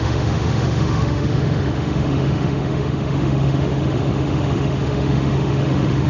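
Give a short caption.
Helicopter in flight heard from inside the cabin: a loud, steady engine and rotor drone with a low hum.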